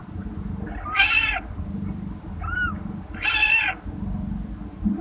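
Domestic cat meowing three times, roughly every two seconds, each call about half a second long, with two short, fainter arching chirps in between.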